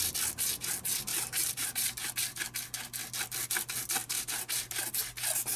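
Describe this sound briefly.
Sandpaper rubbed by hand back and forth over a car tyre's rubber sidewall in rapid, steady scrubbing strokes, scuffing the rubber so rubber cement will bond to it.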